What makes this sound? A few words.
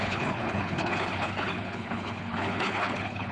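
hydraulic breaker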